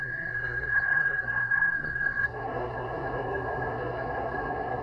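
Shortwave receiver audio from a software-defined radio: a steady whistle of a carrier tone with scattered clicks, drifting slightly lower in pitch, cuts off about halfway through and gives way to a hiss of band static, over a steady low hum.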